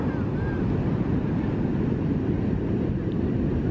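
Wind buffeting the microphone, a steady heavy rumble over the rush of breaking surf.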